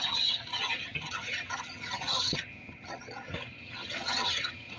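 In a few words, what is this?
spoon stirring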